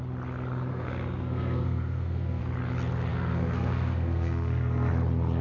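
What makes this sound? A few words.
airplane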